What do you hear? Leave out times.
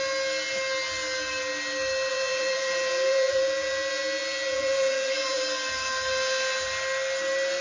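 Trim-router spindle of a CNC router running at a steady high whine while its bit mills a pocket into a wooden block.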